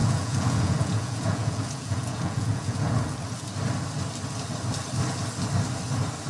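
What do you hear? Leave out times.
Sliced onions frying in hot oil in a pan: a steady sizzle, with a silicone spatula stirring and scraping them around, over a low rumble.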